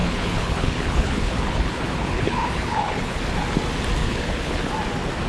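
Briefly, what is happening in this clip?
Steady rain falling on wet pavement and road, an even hiss, with a few faint clicks of drops.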